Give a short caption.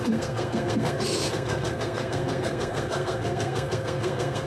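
Cavalier King Charles spaniel puppies eating dry kibble from a ceramic plate.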